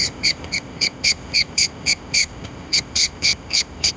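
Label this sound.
predator call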